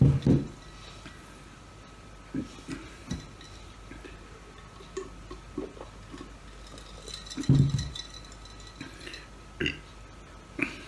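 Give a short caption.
Drinking from a large glass beer stein.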